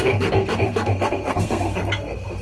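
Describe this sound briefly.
Porcupines gnawing and chewing their food.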